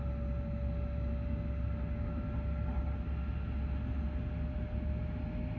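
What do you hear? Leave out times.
Cabin noise inside an E7 series Shinkansen running at speed: a steady low rumble of wheels on rail, with a faint whine that slowly rises in pitch.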